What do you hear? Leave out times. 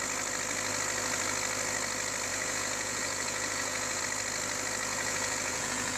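Diesel engine of heavy construction machinery idling steadily with an even hum.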